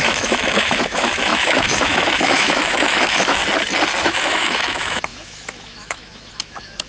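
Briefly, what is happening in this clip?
Rhino calf sucking hard on a milk bottle's teat: a dense, fairly loud run of slurping and gulping with rapid ticking.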